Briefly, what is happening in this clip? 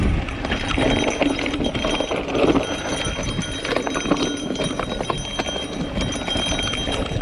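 Mountain bike rolling down a rocky dirt trail: tyres running over loose dirt and stones, with the bike rattling and clattering over the bumps.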